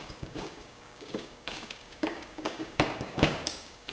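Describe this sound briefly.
AAA batteries being pressed into a small plastic battery compartment: a run of irregular clicks and taps as the cells snap against the spring contacts and plastic.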